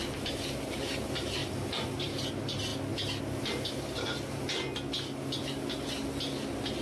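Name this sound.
wok ladle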